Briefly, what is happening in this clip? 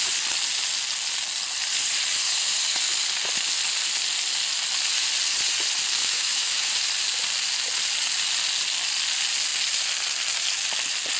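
Boerewors sausage frying in hot fat in a black pan, a steady sizzle with scattered small pops and spits.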